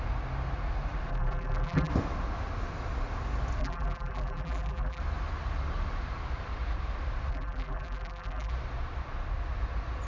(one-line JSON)
{"title": "all the mornings of the ... - jan 23 2013 wed", "date": "2013-01-23 08:57:00", "latitude": "46.56", "longitude": "15.65", "altitude": "285", "timezone": "Europe/Ljubljana"}